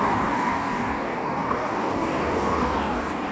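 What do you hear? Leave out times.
Small birds chirping in short repeated phrases over a quiet background.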